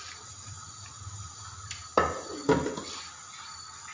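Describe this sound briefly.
Soaked rice and water tipped from a steel plate into a pot of boiling water, with water splashing and a few sharp metal clinks of plate against pot.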